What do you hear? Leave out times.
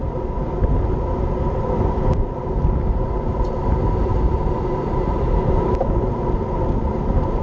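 Steady rush of wind over an action camera's microphone on a moving road bike, mixed with road bike tyres humming on asphalt.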